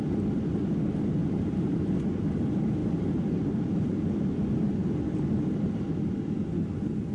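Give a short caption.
Cabin noise of a Boeing 737-400 with CFM56-3 engines slowing on the runway after landing: a steady, loud rumble of engines and wheels on the concrete.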